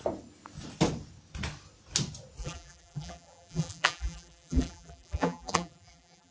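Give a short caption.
Irregular light knocks, clicks and rustles of a handheld camera being carried and handled through a house.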